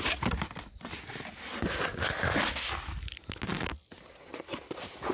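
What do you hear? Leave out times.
Cardboard box and packaging being handled as a battery pack is lifted out: irregular rustling, scraping and sharp knocks.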